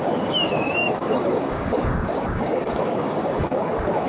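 Outdoor field-recording ambience with a steady background hiss and rumble. A bird gives a few short whistled chirps in the first second, and there are a few low bumps later on.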